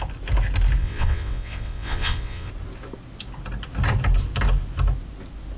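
Small scattered clicks and handling bumps from hands working on the metal chassis and mechanism of a TEAC A-103 cassette deck while screws are being checked and tightened, with one sharper click about two seconds in.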